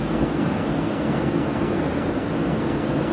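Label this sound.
spray booth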